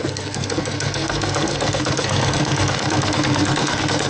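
Sewing machine stitching a seam through cotton fabric, running at a steady fast rate with a rapid, even clatter of the needle, then stopping near the end.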